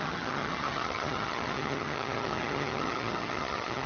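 Freight train of tank wagons rolling past, a steady noise of wheels on rails with a faint steady whine over it.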